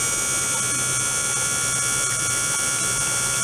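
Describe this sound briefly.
Ultrasonic apparatus running on a water-filled glass flask: a steady electrical hum with several high, steady whining tones and hiss.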